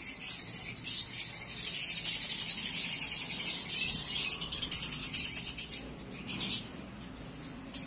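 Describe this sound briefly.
Many small caged parrots, lovebirds and budgerigars, chattering together in a dense stream of high-pitched chirps and squawks.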